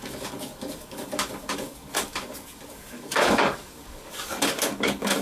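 Hand screwdriver driving a screw into a printer's metal frame to hold an earth cable: faint ticks and scrapes, with a louder knock and rustle about three seconds in.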